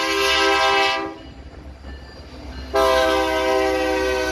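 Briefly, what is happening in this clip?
Diesel freight locomotive's multi-chime air horn sounding four blasts, long, long, short, long, the grade-crossing signal, over the low rumble of the approaching engines. After the last blast the locomotives and a long string of covered hopper cars roll past with a steady rumble and wheel clatter.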